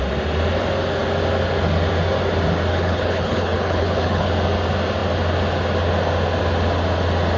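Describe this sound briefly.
The diesel engine of a Bobcat T650 compact track loader runs steadily.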